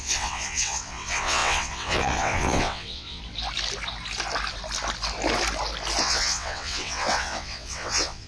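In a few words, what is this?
water splashing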